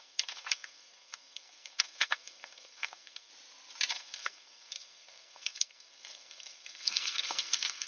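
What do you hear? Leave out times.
Irregular light clicks, taps and rattling of vinyl flooring planks being handled and laid.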